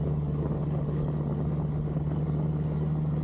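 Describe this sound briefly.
A Chevrolet Tracker-based off-road buggy's engine runs at a steady cruise on a sandy dirt road, a constant low drone with road noise.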